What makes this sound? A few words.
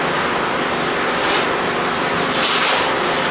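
rag rubbing wood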